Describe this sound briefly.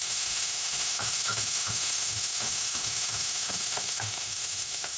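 Chopped onions dropped into hot oil and garlic in a stainless steel pot, sizzling.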